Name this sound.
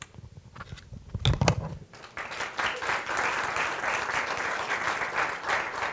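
applause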